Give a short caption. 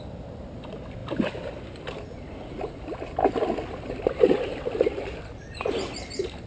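Hooked ghost carp thrashing at the surface close to the bank as it is played towards a landing net: irregular splashes and slaps of water, a few louder than the rest.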